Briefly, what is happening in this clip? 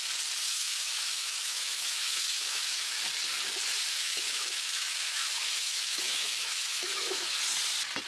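Vegetables and noodles sizzling in a hot metal wok while a metal ladle stirs and tosses them, with occasional scrapes and taps of the ladle against the pan.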